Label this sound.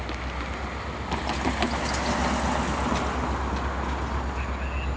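train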